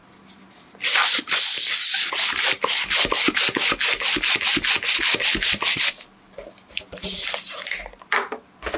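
Hand balloon pump worked in quick strokes, each stroke a rush of air, inflating a balloon; the pumping stops about six seconds in, with one short burst more a little later.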